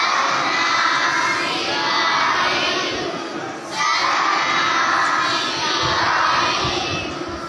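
A large group of children's voices reciting together in unison, in long phrases of about four seconds with a short break between each.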